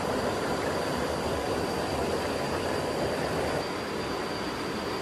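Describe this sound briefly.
Steady rushing of a shallow rocky stream and small waterfall, with a thin steady high-pitched tone running through it.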